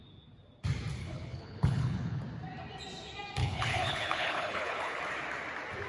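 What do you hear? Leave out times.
Volleyball being played in a large echoing gym: a series of sharp hits of the ball, with players' voices calling out between them.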